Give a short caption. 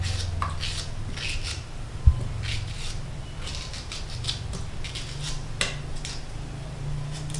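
Kitchen knife cutting green bananas by hand: an irregular run of short, sharp scraping strokes.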